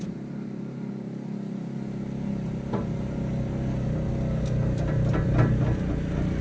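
Engine of a side-by-side UTV running as it drives up a dirt track, a steady hum that grows louder as it approaches.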